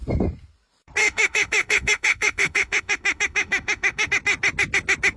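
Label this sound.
duck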